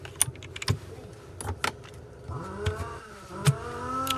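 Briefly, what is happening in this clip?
Sharp metallic clicks and clinks of tools and small parts being handled.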